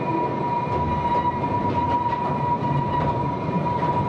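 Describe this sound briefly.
Rail-Veyor train of electrically driven two-wheeled ore cars running along its light-rail track in a mine tunnel.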